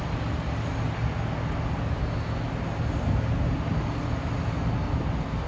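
Steady low rumble with a faint constant hum underneath: harbor ambience of ships and machinery.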